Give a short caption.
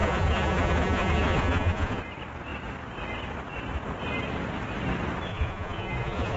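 Rainy-day yard ambience.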